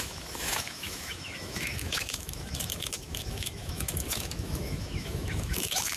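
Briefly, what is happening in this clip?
Brush and leaf litter rustling and crunching.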